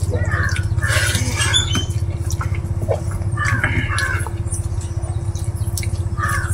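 Eating sounds: fingers mixing and squishing rice and curry on a banana leaf, with wet chewing and mouth noises coming in three short bursts, over a low steady hum.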